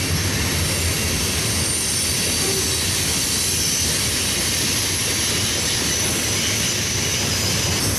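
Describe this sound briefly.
Freight cars rolling past: a steady rumble of steel wheels on the rail, with high, thin wheel squeals that come and go.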